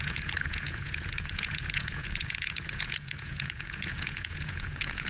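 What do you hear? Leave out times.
Riding a Yamaha scooter in the rain: a steady low rumble of wind and engine on the camera microphone.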